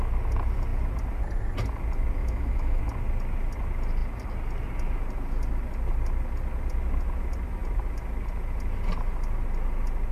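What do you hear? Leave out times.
Steady low rumble of a car engine idling with surrounding traffic noise, heard from inside a car through a dashcam, with a faint regular ticking.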